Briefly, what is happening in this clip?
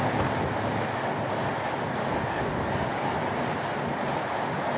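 Locomotive horn of an express train running through at speed.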